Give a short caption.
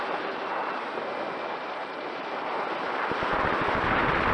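Electric motor and propeller of a Mini Talon RC plane heard through its onboard camera.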